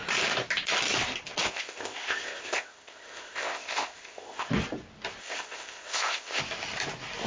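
Crinkling and rustling of MRE ration packaging, the heated entree pouch and its heater bag being handled, in short scattered bursts with a light knock about four and a half seconds in.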